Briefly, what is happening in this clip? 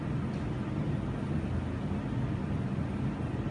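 Steady low rumbling background noise with no speech, nothing standing out or changing.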